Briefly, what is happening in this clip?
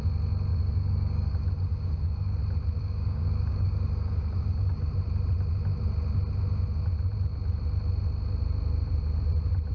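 Farm tractor's diesel engine running steadily under way, heard close up from a camera mounted on the tractor, with a thin steady high whine above the low drone.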